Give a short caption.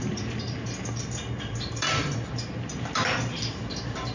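Kitchenware clinking: three short sharp knocks.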